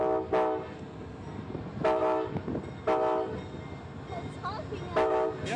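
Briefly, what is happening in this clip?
Multi-chime air horn of an Amtrak GE P42DC Genesis passenger locomotive sounding a chord of several tones.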